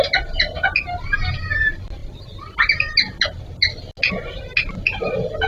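Indian ringneck parakeets, a mating pair, chattering in quick, squeaky high chirps and clicks that come in clusters with short pauses.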